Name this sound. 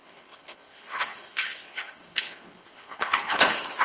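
plastic cover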